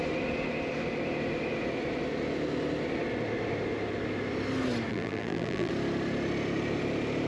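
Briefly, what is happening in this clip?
Motorcycle engine heard from the rider's seat while riding.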